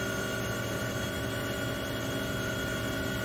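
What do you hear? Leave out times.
Firefighting helicopter's engine and rotor running steadily, heard from aboard the helicopter as it flies with a water bucket slung below, with a steady whine over the din.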